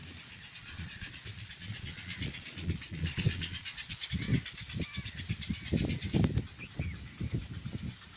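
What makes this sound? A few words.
animal call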